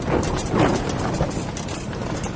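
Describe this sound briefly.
Strong mountain wind blowing in gusts, a rough rumbling rush that swells and eases, with scattered crackling.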